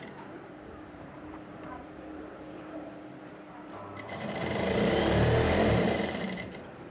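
Industrial lockstitch sewing machine stitching through cloth: a brief run right at the start, then a longer, louder run of about two and a half seconds from roughly four seconds in.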